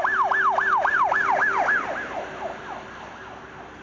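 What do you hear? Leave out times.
Emergency-vehicle siren on its fast yelp setting.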